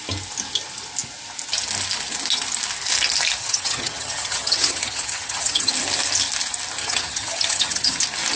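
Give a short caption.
Soya-chunk pakoras deep-frying in hot oil.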